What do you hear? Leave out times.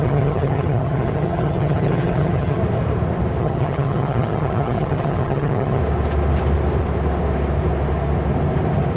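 Kenworth W900L semi-truck's diesel engine running as the truck drives along the highway: a steady rumble with road noise. A faint high whistle rises and holds for long stretches.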